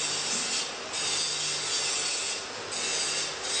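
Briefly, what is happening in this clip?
Angle grinder grinding steel, a loud, steady, harsh hiss broken now and then by short pauses.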